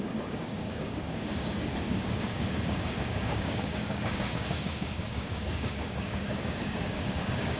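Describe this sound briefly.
Freight train of tank cars, covered hoppers and boxcars rolling past, a steady rumble with the wheels clicking rapidly over the rails.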